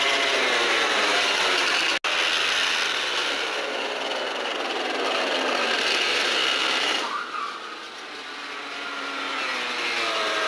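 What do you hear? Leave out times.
Parilla two-stroke kart engines buzzing, their pitch rising and falling as the karts pass.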